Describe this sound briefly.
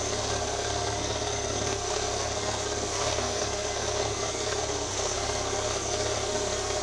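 BMW motorcycle engine idling steadily.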